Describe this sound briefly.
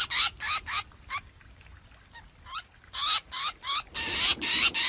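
Drongo calls as a flock-summoning lure recording.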